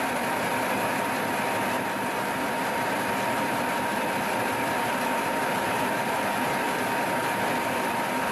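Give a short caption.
Milling machine cutting a valve relief into a diesel piston crown with a large rotating cutter: steady spindle and cutting noise with a constant high whine.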